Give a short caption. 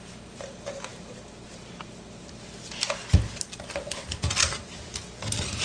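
A metal spoon scraping the soft meat out of the inside of a young coconut shell.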